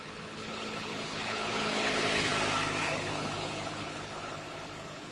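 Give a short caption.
Traffic noise from motor vehicles over a low steady engine hum.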